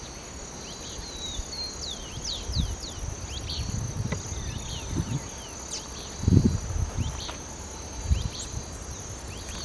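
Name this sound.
insects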